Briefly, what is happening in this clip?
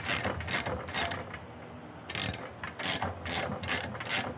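Ratchet wrench worked back and forth, its pawl clicking on each return stroke.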